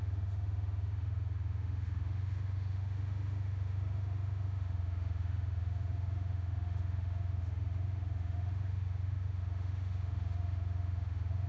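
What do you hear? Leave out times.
Side-by-side UTV's engine running steadily while driving a dirt trail, heard from inside the open cab as a loud, even low drone with a faint steady whine above it.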